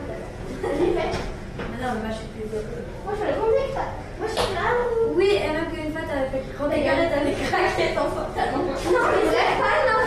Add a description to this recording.
Projet ado : Dans la cuisine ils préparent le repas de la soirée ado. Dans le cadre de l’appel à projet culturel du Parc naturel régional des Ballons des Vosges “Mon village et l’artiste”